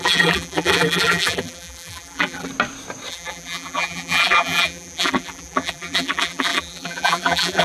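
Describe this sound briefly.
Wood being worked by hand.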